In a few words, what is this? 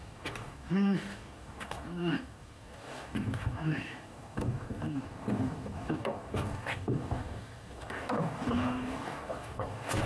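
human voice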